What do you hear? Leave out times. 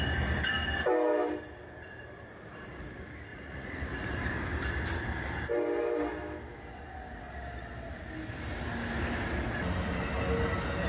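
Amtrak Pacific Surfliner passenger train arriving at a station and rolling past close by, with a continuous low rumble of wheels on rail.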